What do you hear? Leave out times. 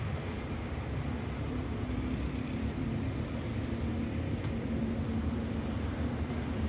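Busy road traffic: cars and motorcycles passing steadily, engines and tyres.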